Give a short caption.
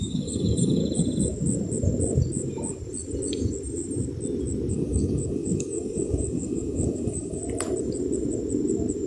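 Garden ambience: a steady, high, pulsing insect chorus of crickets or katydids runs throughout.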